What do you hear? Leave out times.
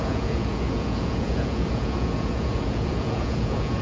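Hankyu Kyoto Line train's pneumatic double sliding doors closing over the steady low rumble of the stopped train.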